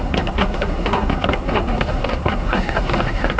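Raindrops tapping irregularly on the car's roof and windshield, several light ticks a second, heard from inside the car over a faint low hum.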